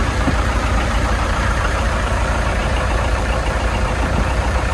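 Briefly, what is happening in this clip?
Marinised Land Rover 200Tdi four-cylinder turbodiesels idling steadily, heard close over the open engine hatches.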